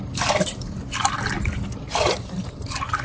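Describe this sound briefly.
Water poured from a drinking glass into a stainless steel pot of sugar, several separate glassfuls splashing in one after another.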